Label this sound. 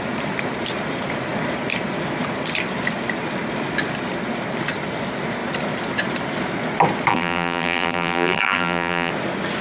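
ramrod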